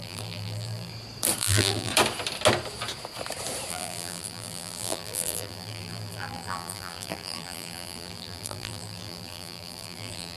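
A slingshot shot with steel ball ammo: two sharp snaps close together about one and a half seconds in, the bands releasing and the ball striking at the catch box, followed by a few lighter knocks over the next second.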